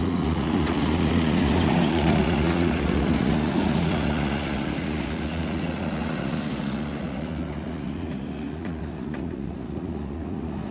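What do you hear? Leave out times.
Several dirt-track racing karts' small engines running at speed together in a steady drone.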